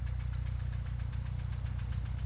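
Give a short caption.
Sonex light aircraft's piston engine and propeller running at low power while the plane taxis, a steady low drone throughout.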